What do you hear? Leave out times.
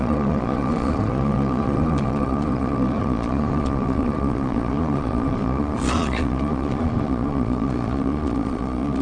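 Vehicle engine and road noise heard from inside the cab while driving: a steady low drone, with a few short clicks along the way.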